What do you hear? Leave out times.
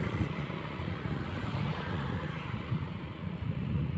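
Road traffic with motorcycles passing, heard from a moving bicycle over a steady low rumble.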